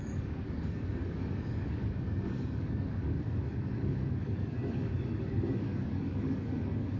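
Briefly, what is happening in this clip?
Freight train of gondola cars rolling past, with a steady rumble of wheels on the rails.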